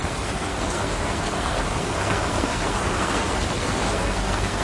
Rainfall on a wet day
field-recording, Rain, Storm, Weather